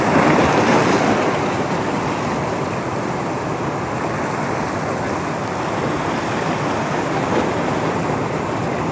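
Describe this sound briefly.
Waves and choppy water washing against a rock breakwater, with wind buffeting the microphone.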